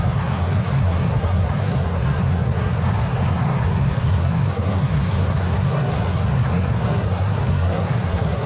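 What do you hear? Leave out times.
North American B-25 Mitchell's twin Wright R-2600 radial engines idling steadily on the ground, both propellers turning.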